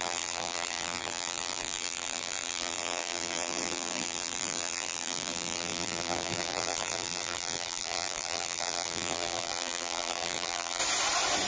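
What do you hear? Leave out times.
High-pressure water jet from a pressure-washer wand spraying into a truck's open engine bay: a loud, steady hiss, with the splash on the radiator and engine parts shifting as the jet moves.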